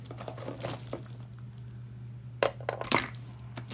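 Rustling and crinkling of the plastic wrapping in a box of small toys as it is rummaged through, with scattered sharp clicks of plastic toys being handled, two louder ones a little past halfway.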